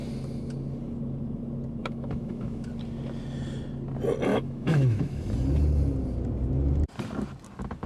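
The 3.0-litre DOHC V6 of a 2004 Mercury Sable running steadily, not misfiring at this point, though its crankshaft position sensor signal is still poor. A low rumble swells about four and a half seconds in, then the sound cuts off abruptly about six and a half seconds in, leaving faint scattered clicks.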